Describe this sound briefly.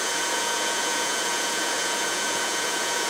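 Dell rack server's bank of cooling fans running with a steady hum, broken by a few clicks and knocks as the cover is unlatched and lifted off.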